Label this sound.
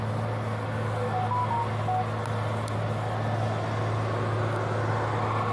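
tractor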